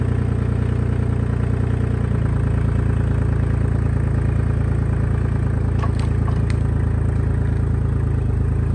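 Kubota L2501 compact tractor's three-cylinder diesel engine running steadily as the tractor pulls on a chain hooked to a tree. Its note changes about two and a half seconds in, with a few light clicks later on.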